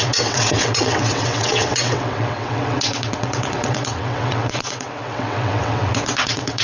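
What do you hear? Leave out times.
A spoon clinking and tapping against a stainless steel pot, with quick clusters of small clicks as seasoning and spice powder are shaken in; a steady low hum runs underneath.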